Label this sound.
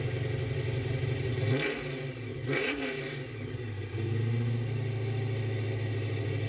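car engine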